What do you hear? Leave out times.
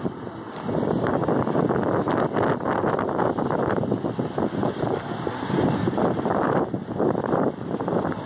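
Wind buffeting a phone's microphone in irregular gusts.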